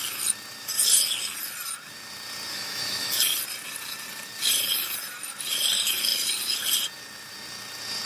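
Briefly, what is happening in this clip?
Belt grinder running with a steady high whine, while a rusty steel katana blade is pressed onto the abrasive belt in about six separate passes. Each pass is a loud grinding hiss as the rust is ground off the steel.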